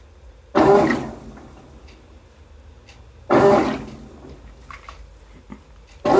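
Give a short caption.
GE GTW465ASN1WW top-load washing machine in its wash cycle, churning towels in sudsy water.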